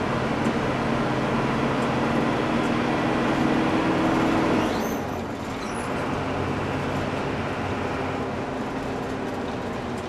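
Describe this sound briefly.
Front-engined Hino AK bus on the move: a steady diesel engine drone over road noise.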